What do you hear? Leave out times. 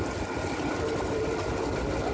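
Fishing boat's engine running steadily, a low rumble with a constant hum, mixed with water noise at the hull.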